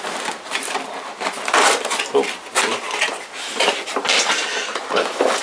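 Cardboard box being handled and opened: rustling and scraping of the cardboard flaps and packaging, with two louder knocks about two and four seconds in as the box is shifted and tipped.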